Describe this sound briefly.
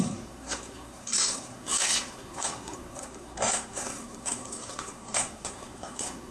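Crunching and chewing of crispy fried chicken close to the microphone: irregular crisp crunches and wet mouth smacks, some from licking fingers.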